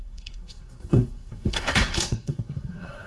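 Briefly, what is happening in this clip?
Handling of a graphics card's power cable at an open PC case: plastic connector and cable clicks and knocks.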